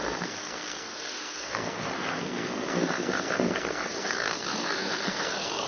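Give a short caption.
EGO HPW2000E cordless pressure washer spraying through its turbo nozzle onto a metal mower deck: a steady hiss and spatter of the jet over the hum of the pump.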